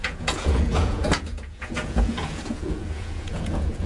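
An old passenger elevator's mechanism: a run of sharp clicks and knocks over a steady low hum.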